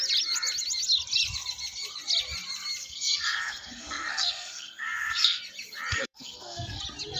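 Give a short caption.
A dense chorus of small birds chirping and twittering, many short high notes overlapping without a break.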